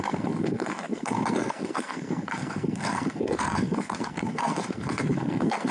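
A horse's hooves clip-clopping on a paved road as it is ridden at a steady gait: faint, quick, evenly spaced hoofbeats.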